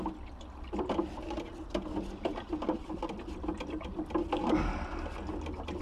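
Bamboo cane stirring about 8 litres of water in a plastic watering can, the water sloshing and the cane knocking irregularly against the can's sides, mixing in clay that holds nematode eggs.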